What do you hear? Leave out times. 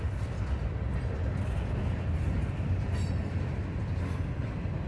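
Freight cars of a long mixed train rolling past with a steady low rumble of wheels on rail. High-pitched wheel squeals come and go.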